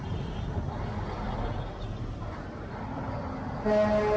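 Motorcycle engines running in slow, congested traffic, a steady low rumble. Near the end a vehicle horn sounds once, a steady note for about half a second, the loudest sound.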